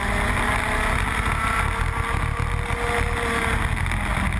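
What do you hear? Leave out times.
Rotax Max 125cc two-stroke kart engine at race pace, heard from on board. Its pitch falls as it slows into corners and rises again under acceleration, several times over.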